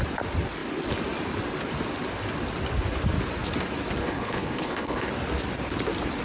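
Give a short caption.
Rainy city street heard while walking on wet pavement: a steady hiss of rain and traffic, with footsteps and handling bumps.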